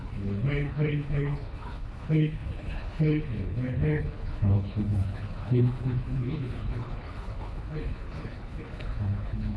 Chiang Kai-Shek Memorial Hall - Sound Test
Sound Test, Sony PCM D50 + Soundman OKM II
18 August 2013, 16:32